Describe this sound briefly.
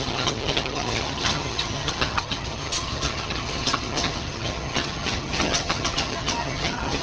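A train running along the track: a steady rumble with many quick, irregular clicks and rattles.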